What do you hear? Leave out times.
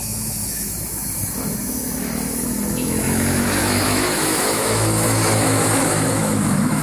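Passenger train passing: CAF coaches roll by on the rails.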